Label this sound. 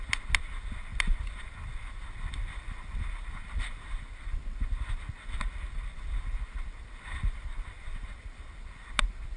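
wind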